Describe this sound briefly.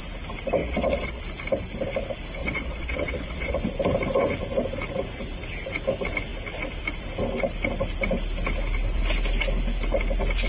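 A steady high-pitched hiss runs throughout, with faint scattered clicks and knocks as a phone-holder mount adapter is handled and fitted onto a rifle scope.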